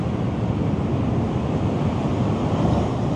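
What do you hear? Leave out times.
Stock recording of ocean surf: a steady wash of breaking waves.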